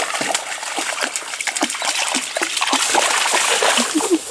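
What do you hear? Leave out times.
Black Labrador splashing as it wades through shallow pond water among reeds.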